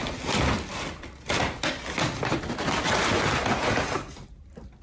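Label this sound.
paper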